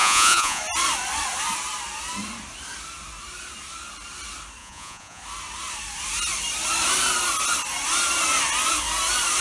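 Mobula 8 micro FPV drone flying, its motors and props giving a high whine that rises and falls in pitch with the throttle. Louder at the start and over the last few seconds, quieter in the middle.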